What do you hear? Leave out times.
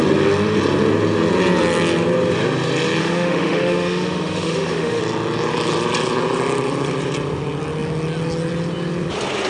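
Several folkrace cars' engines running hard on a dirt track, their pitch rising and falling as they accelerate, lift and pass.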